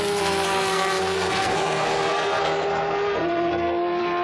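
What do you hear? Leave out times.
Endurance race cars' engines running hard on the circuit, several at once.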